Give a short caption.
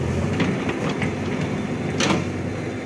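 Heavy diesel engine running steadily.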